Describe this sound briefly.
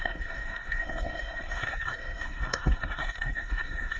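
Gurgling, churning water with scattered sharp clicks and knocks, as heard by a camera underwater during a spearfishing dive.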